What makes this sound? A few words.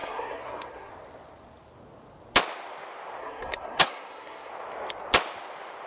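pistol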